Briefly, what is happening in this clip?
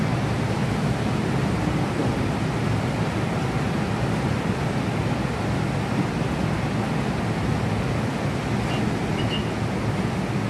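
Heavy rain pouring down steadily on trees and foliage, an even, unbroken hiss.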